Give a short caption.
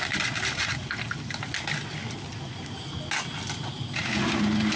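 Hands washing crabs in a metal basin of water: splashing and sloshing in repeated bursts, with occasional clicks.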